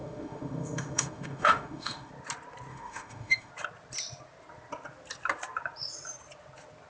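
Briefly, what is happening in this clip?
Scattered small metallic clicks and clinks of a steel wire cable and a washer being handled and hooked onto a motorcycle's kick-start pedal, in irregular taps with a few sharper knocks.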